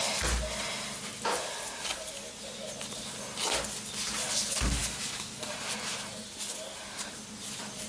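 A cloth-wrapped duck breast being handled and tied with string on a tabletop: a few dull knocks against the table, the loudest two about three and a half and four and a half seconds in, with faint rustling of cloth and string between.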